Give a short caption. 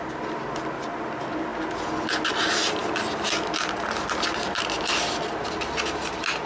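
Stiff cardstock being handled and folded into a pillow box.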